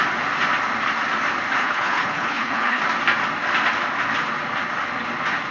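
Homemade leaf shredder driven by a washing-machine motor, running and chopping castor bean leaves pushed into its hopper. A steady rushing noise steps up louder as the leaves go in, with irregular crackles.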